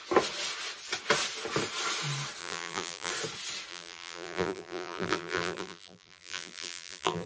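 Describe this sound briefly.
Cardboard packaging and plastic wrapping rustling and scraping as an appliance is pulled out of its box and handled, with many small knocks.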